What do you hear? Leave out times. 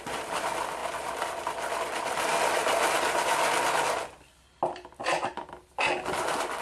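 Moly-coated bullets and corn cob media poured into a Lyman Turbo Sifter and rattled around as the sifter is turned back and forth on top of a plastic tumbler bowl, the media shaking through into the bowl below.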